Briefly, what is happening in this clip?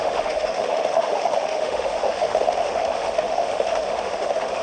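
A river flowing over rocks, a steady, even rush of water.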